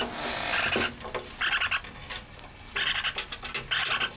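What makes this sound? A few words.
parakeet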